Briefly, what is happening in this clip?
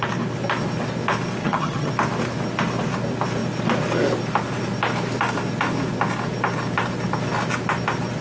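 Chalk writing on a blackboard: irregular sharp taps and short scratches as letters are written, several in quick runs with brief pauses between words, over a steady low hum.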